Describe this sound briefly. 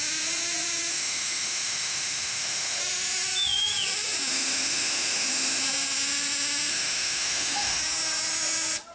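Spark-gap Tesla coil running.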